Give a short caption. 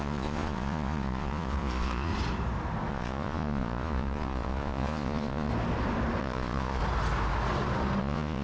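A motor vehicle's engine running steadily, with a low rumble and some traffic noise.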